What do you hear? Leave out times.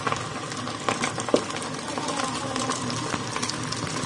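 Battered egg fingers deep-frying in hot oil in a steel kadai: a dense sizzle full of small crackles and pops, with a spoon stirring through them.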